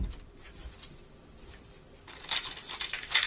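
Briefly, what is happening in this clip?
Trading-card pack wrapper being torn open and crinkled by gloved hands, with faint ticks of card handling first.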